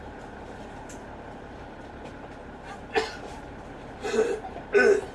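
Steady engine and road noise inside a moving Alexander Dennis Enviro500 MMC double-decker bus. A sharp sound comes about two and a half seconds in, then two short, louder bursts from a passenger a second or so later.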